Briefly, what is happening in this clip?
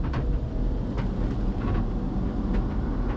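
Automatic car wash machinery heard from inside the car's cabin: a steady low rumble, with scattered light ticks and slaps as the cloth strips drag across the glass.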